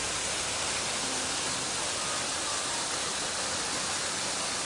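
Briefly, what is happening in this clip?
Steady rushing of a small waterfall, creek water pouring over rocks and fallen logs.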